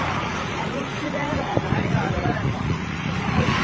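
Street traffic noise, with short stretches of indistinct voices talking.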